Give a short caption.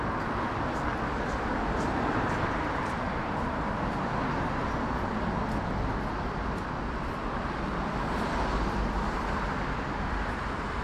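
Steady city road traffic.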